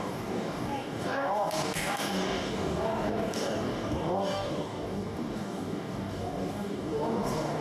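Coaches and spectators shouting instructions across a large echoing hall during a grappling match, with a quick run of three sharp smacks about one and a half seconds in.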